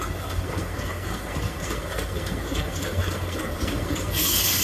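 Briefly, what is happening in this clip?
Low, steady rumble of two WDM-3A ALCO-type diesel locomotives hauling a departing train.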